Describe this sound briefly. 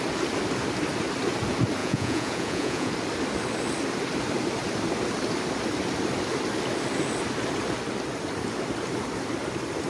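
Steady outdoor rushing noise, like wind or distant flowing water.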